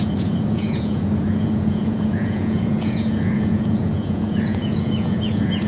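Small birds chirping in garden trees: scattered short, high chirps, then a quick run of repeated notes at about five a second near the end, over a steady low hum.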